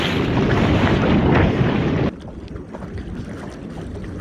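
Wind rushing over the microphone on a moving boat, with water noise beneath. About two seconds in it cuts off abruptly to a much quieter wash of water and boat noise.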